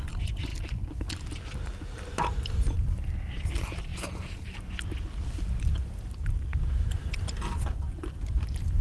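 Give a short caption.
Mukbang eating: chewing and biting on saucy braised chicken and intestines, with chopsticks and a metal spoon clicking and scraping against a cast-iron pot-lid griddle. A steady low wind rumble on the microphone runs underneath.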